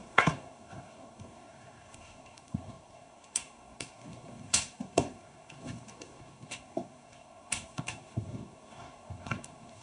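Plastic K'nex rods and connectors clicking as they are handled and pressed together: a scattering of sharp, irregular clicks, a few of them louder.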